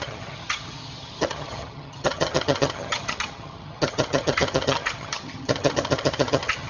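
GOG Shocker CVO mechanical spool-valve paintball marker firing: a few single shots, then several rapid strings of shots.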